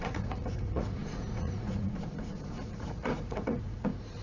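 A screwdriver turning a small screw out of an Epson XP-950 printer's plastic housing: faint scraping, with a couple of soft clicks near the end as the screw comes free.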